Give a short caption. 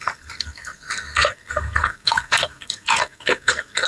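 A young dog eating soft, wet food from a bowl, with a faint, irregular run of wet smacks, laps and chewing clicks.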